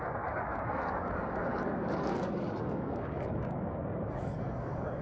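A steady, rushing jet roar from a formation of KAI T-50B jet trainers flying aerobatics overhead.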